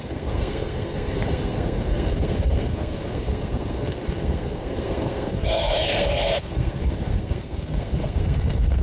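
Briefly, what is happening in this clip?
Severe-thunderstorm straight-line winds with wind-driven heavy rain: a steady rush of wind and rain with wind buffeting the microphone.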